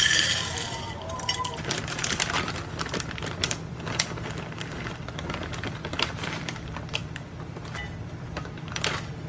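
Corn kernels pouring from a glass bowl into a ceramic baking dish, a loud rattling clatter at the start that dies away within about a second. Then light crinkling of a bag and small scattered clicks as shredded mozzarella is shaken into the dish, over a steady low hum.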